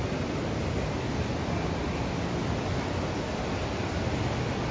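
Steady, even rushing noise with a faint low hum underneath, unchanging throughout.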